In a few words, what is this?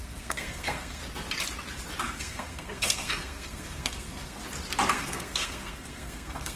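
rain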